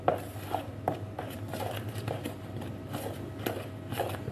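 Cookie dough of butter, sugar, flour and egg being mixed by hand in a plastic bowl: irregular soft strokes and scrapes against the bowl, about two a second, over a low steady hum.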